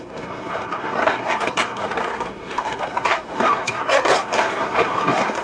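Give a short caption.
Latex modelling balloons squeaking and rubbing as they are handled and twisted together, with irregular clicks and rattles.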